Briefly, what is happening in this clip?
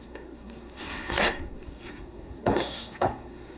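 Kitchen handling sounds: a plastic mixing bowl and utensils clattering.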